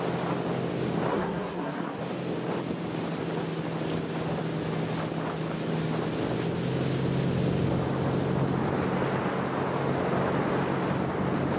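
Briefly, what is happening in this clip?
A motorboat engine humming under the rush of water along the hull and heavy wind on the microphone, recorded from aboard the moving boat.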